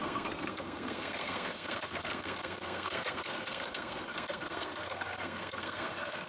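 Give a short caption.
Small steam engine of a model radio-controlled paddle-wheel boat running under steam, a fast steady mechanical clatter with scattered sharp clicks.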